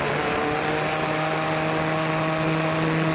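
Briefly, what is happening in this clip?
The O.S. .40 model glow engine of an RC Calmato Sport 40 plane running at high revs in flight, heard from a camera on the plane with a hiss of rushing air.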